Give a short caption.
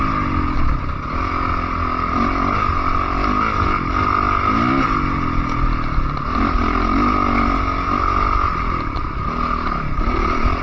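Enduro dirt bike engine revving up and down as it is ridden hard over rough ground.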